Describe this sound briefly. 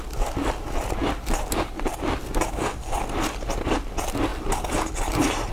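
Biting and chewing a brick of frost ice frozen overnight: a dense, unbroken run of crisp crunches as the ice is bitten off and ground between the teeth.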